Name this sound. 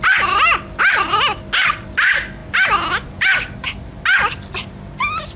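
dog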